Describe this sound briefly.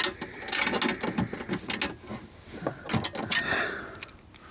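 Hand socket ratchet wrench clicking steadily as it turns a bolt on the car's underside, a long, even run of quick clicks.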